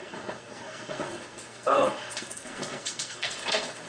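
A dog whimpering, with a few sharp clicks in the last second.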